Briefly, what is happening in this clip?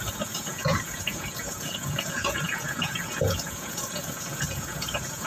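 Sauce bubbling steadily as it simmers in a wok, with a crackle of small bursting bubbles throughout.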